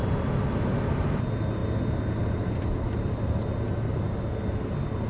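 HondaJet's twin GE Honda HF120 turbofan engines running at ground idle, heard inside the cockpit as a loud, steady hum. A thin high tone joins about one and a half seconds in, with a few faint clicks.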